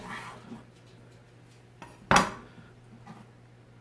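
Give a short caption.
Long knife cutting through smoked beef ribs on a wooden cutting board: a run of scattered knocks and scrapes as the blade works through the meat and meets the board.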